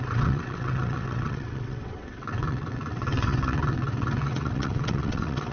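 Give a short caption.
Vehicle engine running steadily with a regular rhythmic beat.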